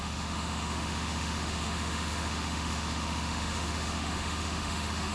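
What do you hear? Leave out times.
Wood-Mizer LT40 portable bandsaw mill running steadily while its band blade saws through a tamarack (larch) log. There are a few faint knocks along the way.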